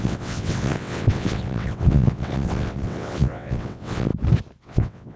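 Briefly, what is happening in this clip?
Shirt fabric rubbed and pressed against a studio microphone: irregular rustling and muffled knocks of handling noise, ending in a few separate louder knocks.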